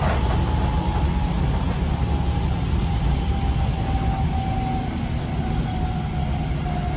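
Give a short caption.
Onboard a Berlin S-Bahn Class 480 electric train: the traction motors give a clear whine that glides slowly down in pitch as the train slows, over the steady rumble of wheels on rails.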